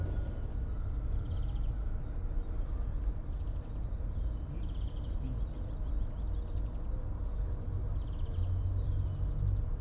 all the mornings of the ... - mar 20 2013 wed